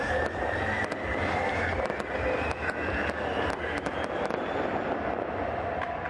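Aerial fireworks bursting: a dense run of sharp crackles and bangs over a steady hiss, thinning out in the last couple of seconds. A high tone rises slowly in pitch through the first few seconds.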